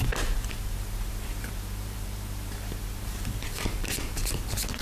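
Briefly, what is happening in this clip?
A deck of oracle cards being shuffled by hand, a quick run of light card clicks and flicks.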